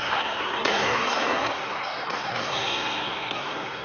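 Badminton practice in a sports hall: a steady hiss of hall noise, with a couple of sharp racket-on-shuttlecock hits and the high squeak of court shoes on the floor a little past the middle.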